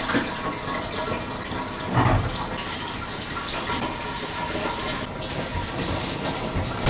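Shower running in a shower cabin: a steady hiss of water spray, with a knock about two seconds in and a short, loud burst of noise near the end.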